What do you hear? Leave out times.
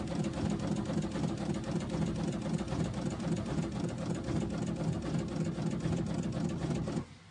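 Automatic radial component inserter running, its head cutting, inserting and clinching LEDs into a traffic-signal circuit board in a rapid, even clatter over a steady low hum.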